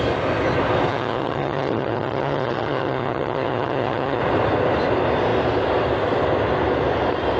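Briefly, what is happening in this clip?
Double-stack intermodal container cars rolling past: the steady noise of freight car wheels running on the rails.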